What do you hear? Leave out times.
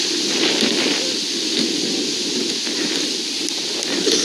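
Outdoor ambience: a steady hiss under a faint, indistinct murmur of distant voices, with a few scattered sharp clicks.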